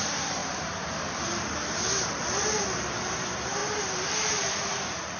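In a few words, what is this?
RC hovercraft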